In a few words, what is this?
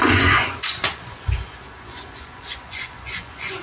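safety razor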